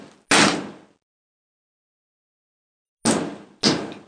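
A few short mouth sounds of someone biting into and eating a sauced chicken wing. There is one clearer sound about half a second in and two faint ones near the end, with silence between.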